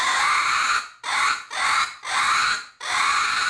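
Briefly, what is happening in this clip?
Raccoon chatter imitated on a single-reed coon squaller call.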